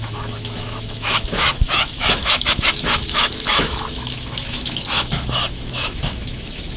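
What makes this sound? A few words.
duck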